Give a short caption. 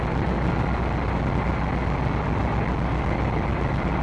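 Car ferry's engines and machinery running with a steady low hum and rumble.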